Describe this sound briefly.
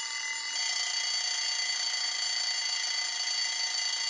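Alarm clocks ringing loudly and without pause, several ringing tones layered together.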